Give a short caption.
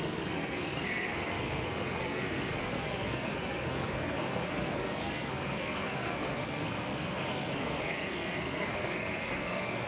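Several go-kart engines running together at racing speed: a steady, dense drone whose pitch wavers as the karts accelerate and pass.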